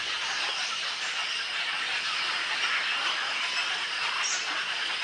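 Continuous chatter of a crowded egret colony: many birds calling at once in a steady, dense din, with no single call standing out and a brief high chirp about four seconds in.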